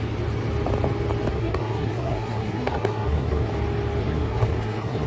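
Steady low mechanical hum with a faint steady tone over it, and a few faint ticks scattered through.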